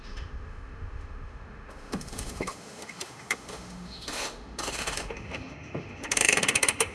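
Metal clinks and knocks of a steel front bumper guard and its bolts being fitted to a van's front end, with a quick run of rapid ratchet-wrench clicks near the end as a bolt is tightened.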